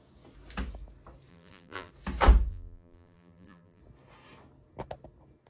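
Several separate knocks and thuds in a small room, the loudest a heavier thud about two and a half seconds in, with a short double knock near the end.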